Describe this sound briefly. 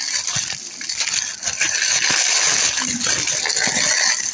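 White paper wrapping rustling and crinkling as it is handled and pulled off a baseball by hand, a steady rustle with many small crackles.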